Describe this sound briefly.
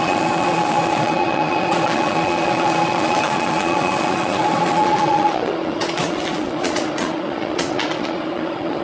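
HP office printer starting up and printing a page.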